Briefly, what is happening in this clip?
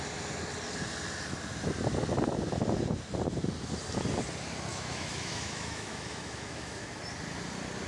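Motorbike engine running at a steady cruise on a road.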